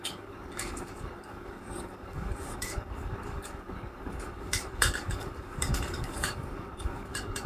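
Irregular light clicks and clinks from fingers and bangles against a stainless steel plate as rice is mixed and scooped up by hand; the sharpest click comes about four and a half seconds in.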